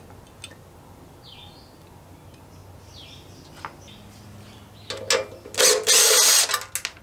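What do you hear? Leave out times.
Hand tools and metal parts on a small lawnmower engine: scattered metal clicks and knocks as the carburettor is unscrewed and lifted off.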